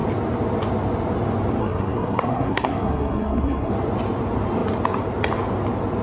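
Wooden chopsticks clicking lightly against a plastic food container a few times as loose rice is scooped from it into the mouth, over steady low room noise.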